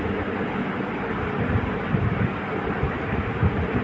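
Steady background noise, an even hiss with a faint low hum and some irregular low rumble, between spoken lines.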